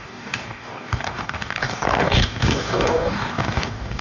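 Handling noise from a phone being repositioned on a tripod: a scatter of clicks, knocks and rubbing against the microphone, loudest a little past halfway.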